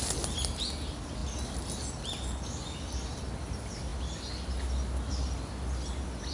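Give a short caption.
Small songbirds chirping and singing over the steady rush of a small forest waterfall, with a low rumble underneath.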